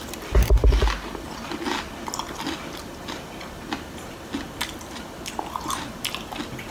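Close-up bite into a loaded tortilla chip: a sharp crunch, then steady chewing with many small crunching clicks. A loud low thud comes about half a second in.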